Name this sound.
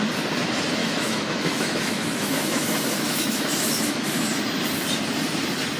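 freight train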